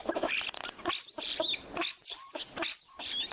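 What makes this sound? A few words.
kookaburra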